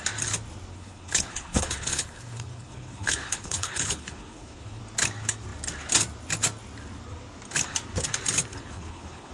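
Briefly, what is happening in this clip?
Hand-operated dog tag embossing machine stamping a metal tag.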